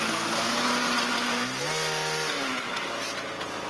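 Snowmobile engines running over snow with wind and track noise, one revving up briefly about two seconds in and dropping back. The engines ease off near the end as the sleds slow.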